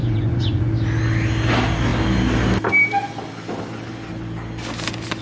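A steady low hum from a running motor or electrical appliance. It drops to a quieter level about two and a half seconds in.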